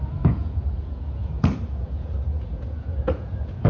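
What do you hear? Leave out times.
Sharp thuds of a volleyball being hit and knocked about: six impacts at uneven spacing.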